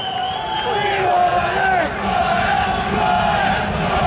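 Football crowd chanting together in the stand, many voices singing and shouting long held notes.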